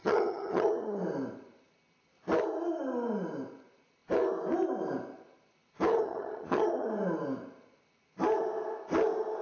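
Basset hound baying again and again: each call starts sharp, like a bark, then trails off in a howl that falls in pitch, and the calls come quicker and shorter near the end. It is the dog's distress at being left home alone, which the owner puts down to separation anxiety.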